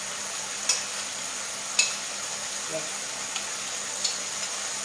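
Fish fillets frying in a hot pan, a steady sizzle, with a few light clicks of utensils against a plate about one, two and four seconds in.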